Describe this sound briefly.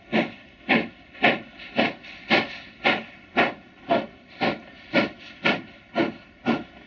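China Railways JS class 2-8-2 steam locomotive working hard at low speed under a heavy coal-train load.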